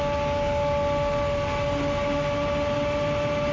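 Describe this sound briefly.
Yamaha four-cylinder snowmobile engine in a STOL kitplane, running at high RPM. Heard from the cockpit.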